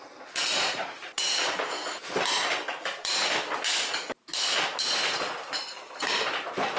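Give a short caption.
A socket wrench lengthened with a cheater pipe ratchets in repeated strokes of rapid clicking as the cylinder head bolts of a Suzuki Hayabusa 1300 engine are loosened.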